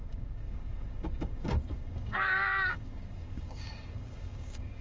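Young child giving one short, loud, high-pitched squeal about halfway through, preceded by a few faint handling knocks.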